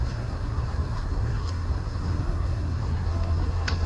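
Steady low electrical hum, with a few faint ticks and one sharper click near the end.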